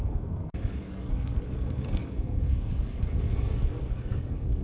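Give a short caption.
Wind rumbling on the microphone over the wash of small waves against the jetty rocks, with a few faint clicks.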